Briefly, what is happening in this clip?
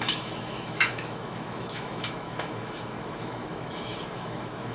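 Fork and spoon clinking and scraping on a plate while eating.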